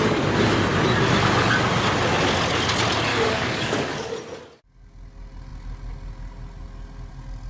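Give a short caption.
Sonalika tractor's diesel engine running steadily.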